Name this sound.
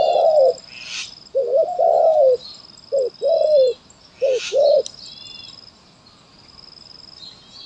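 dove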